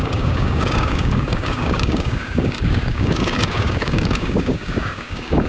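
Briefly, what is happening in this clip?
Mountain bike descending a rough dirt trail: tyres rolling over dirt and stones and the bike rattling over bumps, with heavy wind buffeting the camera microphone.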